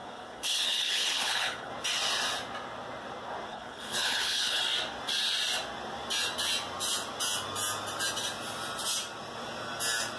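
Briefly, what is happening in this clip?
A grinder grinding down the old plastic coupler pad of a model locomotive shell in repeated passes.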